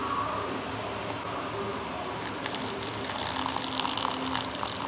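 A thin stream of water poured into a steel mixer-grinder jar full of dried red chillies and whole spices, splashing and hissing against the metal. It starts about two seconds in and runs for roughly three seconds.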